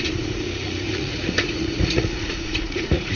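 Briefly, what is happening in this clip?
Outboard motor running steadily.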